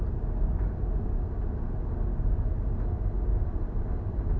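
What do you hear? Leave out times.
Steady low rumble of wind buffeting the microphone on a bulk carrier under way, without a clear engine tone.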